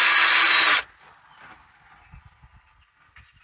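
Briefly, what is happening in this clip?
Cordless drill spinning a wire brush against the engine's gasket surface, scrubbing off old gasket material, in two long steady runs with a constant whine.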